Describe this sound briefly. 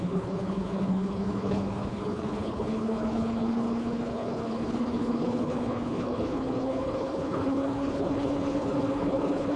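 Electric tram heard from inside the car, accelerating.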